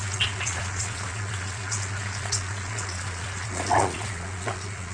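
Pieces of offal frying gently in a little oil in a pan over low heat: faint, scattered crackles and pops over a steady low hum, with a brief fuller knock about four seconds in.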